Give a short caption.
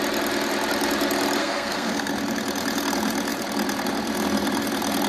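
Metal lathe turning a square kingwood blank with a carbide insert turning tool.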